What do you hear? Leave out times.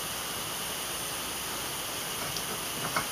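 Steady background hiss.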